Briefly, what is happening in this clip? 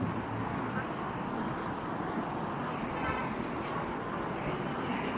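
Steady street traffic noise from a busy city avenue, with cars passing and passers-by's voices in the background.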